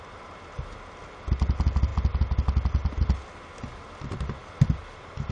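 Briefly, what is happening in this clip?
Computer keyboard typing: quick runs of keystrokes with short pauses between.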